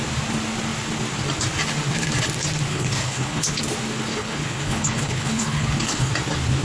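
Metal spatula clicking and scraping against a steel pan while flipping and pressing a pancake, in light clusters about one and a half, three and a half and five and a half seconds in, over the faint steady sizzle of the pancake frying in oil.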